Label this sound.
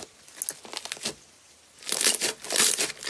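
slime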